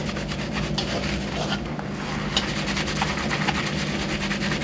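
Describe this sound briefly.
Hands scrubbing shampoo lather into a man's hair and scalp: a fast, rhythmic rubbing of soapy hair that swells and eases in passes.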